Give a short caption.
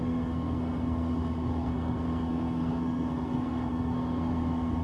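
Boeing 737-700 passenger cabin over the wing: the CFM56-7B turbofans' steady drone, with a constant low hum and faint steady whining tones above it.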